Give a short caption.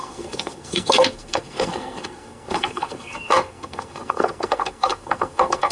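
Rapid runs of sharp clicks from a ratcheting screwdriver driving screws into the plastic flush valve mount of a Dometic 310 RV toilet.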